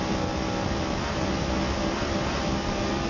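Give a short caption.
Dirt late model race car's V8 engine run flat out around a dirt oval, heard from inside the cockpit: a loud, steady drone whose pitch barely wavers, the driver never lifting off the throttle.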